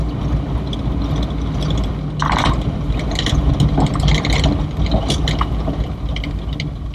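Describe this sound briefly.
A 44-year-old Toyota Corolla DX running at driving speed, heard from inside the cabin as a steady low engine and road rumble, with scattered knocks and rattles as it goes over an uneven road.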